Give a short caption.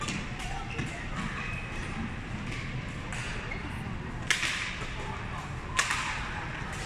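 Badminton rackets striking a shuttlecock in a doubles rally.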